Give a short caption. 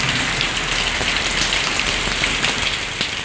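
Heavy rain falling steadily, with many close individual drops splashing.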